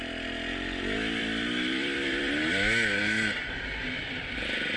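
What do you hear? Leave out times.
2018 KTM EXC 300 TPI two-stroke dirt bike engine revving up and down over and over, with clattering and scraping from the bike working over rough ground.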